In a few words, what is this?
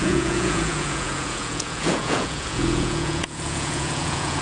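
car engine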